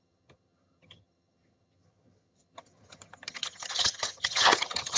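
Foil wrapper of a 2021-22 Upper Deck Series 2 retail hockey card pack being torn open and crinkled by hand. It is almost silent at first, and the crinkling starts about three seconds in and runs on.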